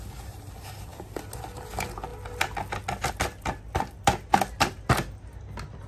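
A plastic sachet of jelly powder shaken and tapped to empty it into a steel saucepan of hot water: a quick run of sharp taps and crinkles, about three a second, loudest in the middle and stopping about a second before the end.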